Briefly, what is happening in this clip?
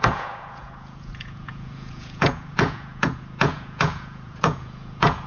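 A hammer driving inch-and-a-half hot-dip galvanized nails into wooden floor joists.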